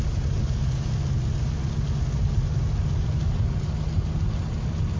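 Steady low rumble of a Subaru STI's turbocharged flat-four engine and tyres on a snow-covered road, heard from inside the cabin while driving.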